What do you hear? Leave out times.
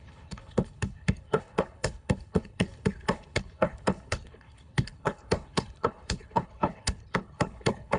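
Heavy steel cleaver chopping frogs, bones and all, on a thick wooden chopping block. A few single strokes.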